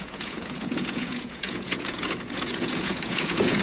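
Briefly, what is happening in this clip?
Two sharp thumps.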